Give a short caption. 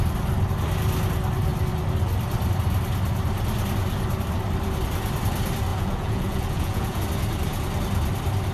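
Steady engine and road noise of a route bus, heard from inside the cabin, with a steady hum running through it.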